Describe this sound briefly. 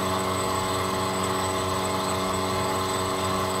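Steady electrical hum made of several constant tones, with a thin high whine above it and no other sound.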